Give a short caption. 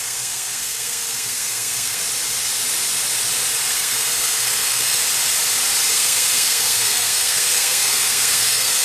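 Small steam tank locomotive blowing off at its safety valves.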